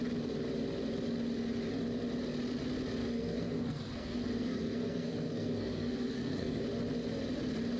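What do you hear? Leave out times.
The twin supercharged GM 598-cubic-inch big-block V8s of a 1998 Cigarette Racing Top Gun 38 offshore powerboat, running loud and steady at an even pitch with no revving.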